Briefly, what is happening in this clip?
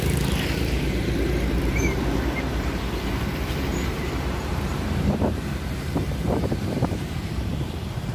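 Traffic on a busy road: heavy diesel cargo trucks and motorcycles passing close by, engines running steadily.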